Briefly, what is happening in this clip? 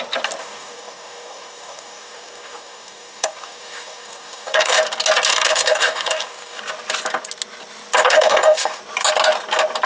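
Rustling wires and clicking, rattling plastic connectors as a wiring harness is handled and routed under a truck's dash.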